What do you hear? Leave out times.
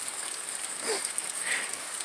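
Rain falling steadily, a dense patter of drops, over a steady high hiss.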